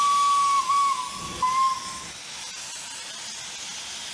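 Steam locomotive's whistle sounding a long blast, a short blip, then a third short toot about one and a half seconds in, over a loud hiss of escaping steam. The steam keeps hissing steadily after the whistle stops.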